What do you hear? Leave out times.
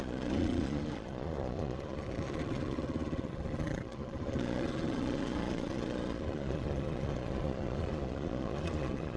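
Dirt bike engine running under load while riding off-road, its pitch rising and falling as the throttle opens and closes.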